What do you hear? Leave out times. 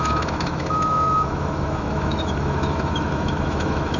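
Cat 247B compact track loader's diesel engine running as the machine manoeuvres.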